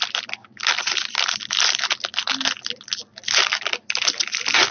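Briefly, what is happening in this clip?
Foil and clear plastic card-pack wrapping crinkling and being crumpled in the hands, a dense, continuous crackle with several louder rustles.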